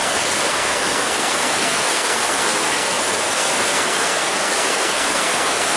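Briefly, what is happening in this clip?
Fast water of a trout stream rushing over a rocky riffle: a steady, even rush.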